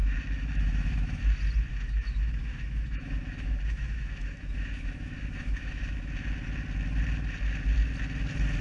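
Cruiser motorcycle engine running steadily at road speed, heard from the rider's seat, under a heavy choppy rumble of wind on the microphone. It grows louder near the end.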